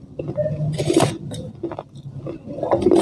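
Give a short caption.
Close-miked chewing of something crunchy.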